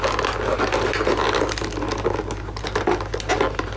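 Crinkling plastic and light, irregular clicks of small plastic pieces being handled, as fingers work a tiny lid off a doll-sized chocolate box.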